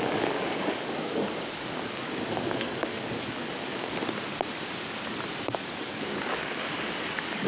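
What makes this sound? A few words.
thunderstorm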